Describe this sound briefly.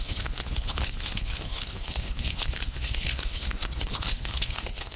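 Paper bag crumpling and crinkling close to the microphone.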